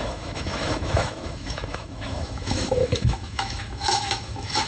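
Light handling noise: scattered clicks and knocks as objects are moved about, with a low thump a little past halfway and a sharp click soon after.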